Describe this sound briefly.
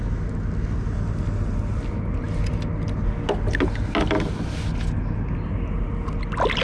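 Water splashing and dripping beside a kayak in a series of short, irregular splashes, over a steady low rumble.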